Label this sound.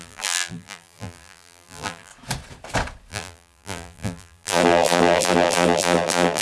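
rifle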